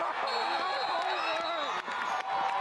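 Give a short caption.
Crowd of spectators in the stands talking and shouting over one another, many voices at once with none standing out.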